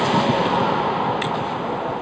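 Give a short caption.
Kendo practitioners' long, drawn-out kiai shouts, each held on one pitch and echoing in a large hall.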